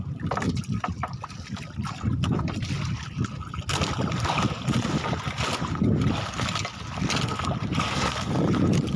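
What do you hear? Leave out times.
Water sloshing and splashing around a small fishing boat, with wind on the microphone and scattered knocks and clatter from handling on board.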